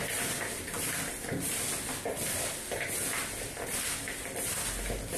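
Gloved hands tossing sliced vegetables dressed in oil and vinegar in a bowl: a rhythmic rustling, about two strokes a second.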